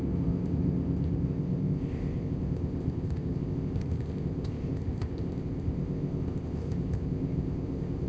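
Steady cabin noise of an Airbus A320-214 airliner on approach, heard from a window seat: an even, low roar of engines and airflow with a faint steady hum and a few faint ticks.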